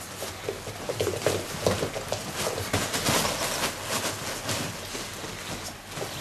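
A litter of puppies whimpering in many short squeaks, with the patter and scrabble of small paws on the bedding.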